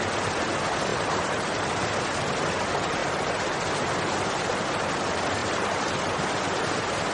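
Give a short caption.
Water from a floating-teapot fountain's spout pouring onto a stone and splashing into the pool below: a steady, even rushing splash.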